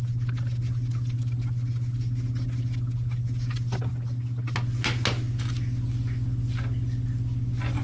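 Threaded gas pipe fittings being turned and handled by hand, with light metallic clicks and scrapes and two sharp clinks close together about five seconds in, over a steady low hum.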